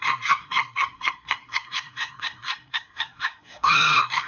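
High-pitched giggling: a rapid, even string of short 'hee' sounds, about four or five a second, broken by a louder, longer squeal of laughter about four seconds in.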